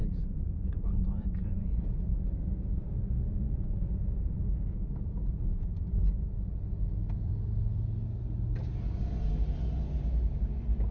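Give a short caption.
Inside a car's cabin, a steady low rumble of engine and tyre noise as the car rolls slowly into a toll-booth queue.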